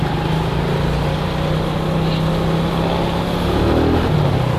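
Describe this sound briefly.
Motorcycle engine running steadily while riding along a road, with wind and road noise.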